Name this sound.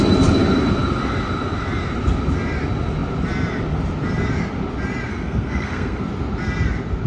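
tram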